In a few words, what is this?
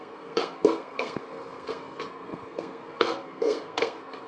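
frying pan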